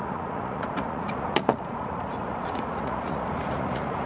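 Pliers and a plastic thumb-screw fastener clicking as the fastener is worked loose on a power wheelchair's battery cover: a few sharp clicks in the first two seconds, over a steady background hum.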